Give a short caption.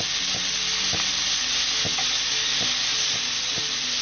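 Chicken breasts sizzling steadily in a hot ridged grill pan, with scattered light pops and clicks as they spit and are turned with metal tongs.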